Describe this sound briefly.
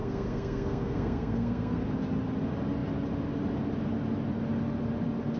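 Volvo B7TL double-decker bus under way, heard from inside: its engine cooling fan gives a steady, vacuum-cleaner-like drone over engine and road noise.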